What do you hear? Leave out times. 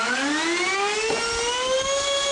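Electric ducted fans of an E-flite F-15 RC jet spooling up on a static thrust test in stock form, without exhaust cones.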